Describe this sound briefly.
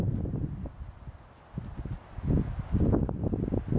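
Wind buffeting the microphone in two long stretches of low rumbling noise, with footsteps on grass.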